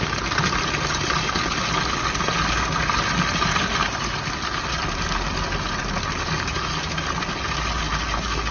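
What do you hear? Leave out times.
Tabletop cascade fountain: water trickling and splashing steadily from pool to pool down its small tiers, with a low hum underneath.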